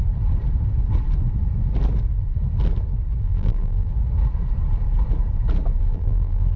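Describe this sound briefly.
Ride noise from a bicycle on city streets: a steady low rumble of wind and road noise with car traffic, broken by frequent sharp clicks and rattles.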